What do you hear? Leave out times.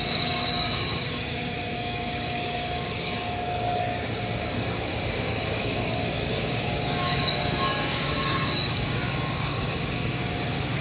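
Woodmaster five-axis CNC router running a circular saw blade through a solid-wood panel. The spindle runs steadily.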